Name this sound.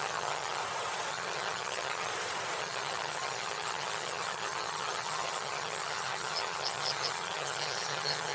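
fountain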